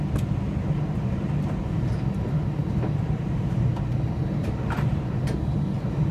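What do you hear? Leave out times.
Cabin noise of an Airbus A321-200 taxiing slowly: a steady low rumble with faint steady high tones above it and a few light clicks.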